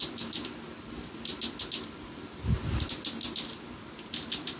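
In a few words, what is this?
light buttons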